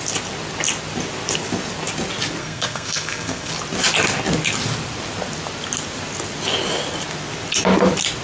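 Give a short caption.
A person chewing mouthfuls of rice with the mouth close to the microphone: soft, irregular wet smacks and clicks, with one louder cluster of smacks late on.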